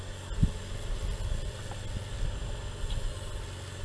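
A fishing boat's engine running steadily with a low hum, and a dull knock about half a second in.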